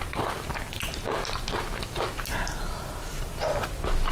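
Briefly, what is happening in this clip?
A person chewing a mouthful of frozen ice cream bar filled with crushed Heath toffee and chocolate: faint, irregular crunching clicks.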